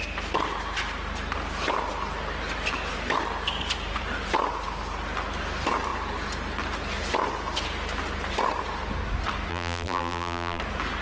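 Tennis ball struck by rackets in a long baseline rally: sharp hits about every second and a quarter, alternating between the near and far player. A few brief high squeaks sit among the hits, over a steady low hum.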